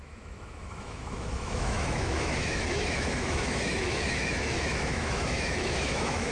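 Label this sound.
train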